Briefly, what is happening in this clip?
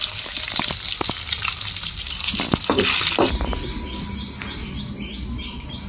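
Food sizzling as it fries in a pan, a dense steady hiss with scattered sharp clicks.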